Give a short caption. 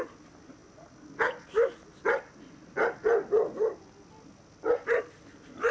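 German Shorthaired Pointer puppies barking and yapping in many short, high bursts, in clusters with brief pauses between.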